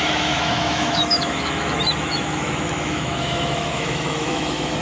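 Diesel engine of a Bomag BW 211D-40 single-drum soil compactor running steadily, a loud even drone.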